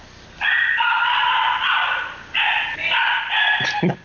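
A dog howling: one long high cry and then several shorter ones, louder than the voices around it.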